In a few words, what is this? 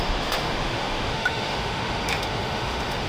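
tent pole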